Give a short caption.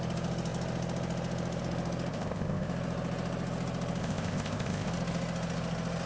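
TYM T233 compact tractor's diesel engine running steadily at an even speed while it powers the backhoe's hydraulics.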